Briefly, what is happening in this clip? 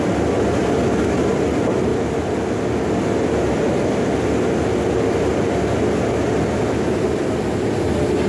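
Tunnel car wash equipment running: a loud, steady din of water spraying and cloth wash brushes turning, with a steady hum underneath.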